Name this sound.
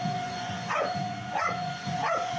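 dog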